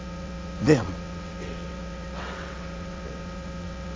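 Steady electrical mains hum, with a single short spoken word about a second in.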